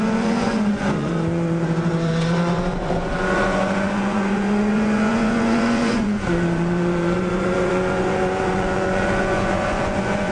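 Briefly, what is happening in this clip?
Lotus Elise Cup R S3 racing car's engine heard from inside the cockpit under hard acceleration, pitch climbing and dropping sharply at four upshifts.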